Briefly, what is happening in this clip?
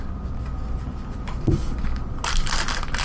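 Trading cards rustling and sliding against each other as they are flipped through by hand, in two longer bursts of crinkling with a single sharp tap in between.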